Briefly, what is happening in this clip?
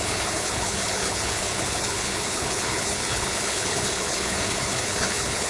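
Chicken thigh frying in a stainless steel pan: a steady sizzle of bubbling fat and juices, with a few faint pops.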